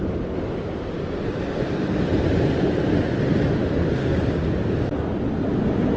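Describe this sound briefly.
Wind buffeting the microphone over the steady wash of sea waves on the shore.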